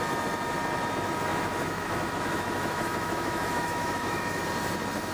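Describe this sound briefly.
Helicopter's engine and rotor running steadily, heard from inside the cabin while it sits on the pad, a constant whine over an even rumble.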